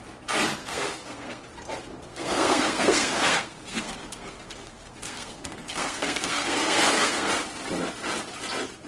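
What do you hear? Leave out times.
Clear plastic stretch wrap being pulled off its roll and wound tightly around a blanket-covered TV, rustling and crackling in irregular surges.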